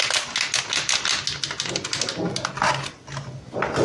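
A small packet of dried oregano being shaken and tapped over a glass bowl: a quick run of light clicks and crinkles for about two seconds, then a few single taps.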